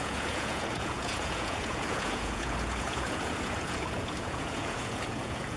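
Steady harbour-side noise of water and wind with a low rumble underneath and a few faint ticks.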